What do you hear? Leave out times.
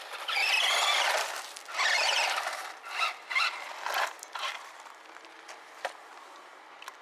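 HPI Ion MT 1/18-scale RC monster truck's brushed electric motor and drivetrain whining in repeated bursts of throttle, the pitch rising and falling with each burst.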